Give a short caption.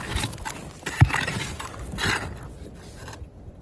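A small hand digging tool scraping and chipping into rocky clay, with irregular metallic clinks and scrapes against stone.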